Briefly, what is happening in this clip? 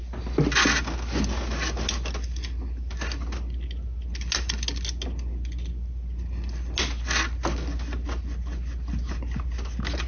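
Sparse metallic clicks and clinks of pliers working a spring band hose clamp onto a rubber coolant hose, with a few sharp snaps.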